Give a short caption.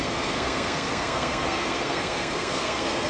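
Turbofan engines of an American Eagle Embraer ERJ regional jet running at taxi power: a steady jet rumble and hiss.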